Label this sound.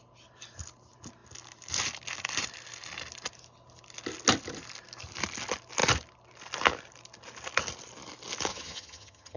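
plastic wrap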